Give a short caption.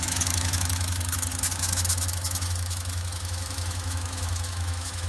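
Diesel-electric locomotives passing close by at the rear of a coal train, their engines running with a deep steady drone, over the rattle of steel wheels on the rails.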